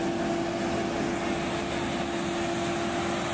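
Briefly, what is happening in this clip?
Turbo-intercooled diesel truck engine pulling hard up a steep incline in a low gear, with a steady, even drone that grows close as the truck passes.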